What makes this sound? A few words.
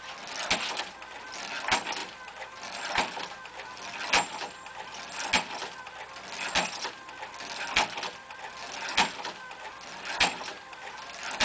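test rig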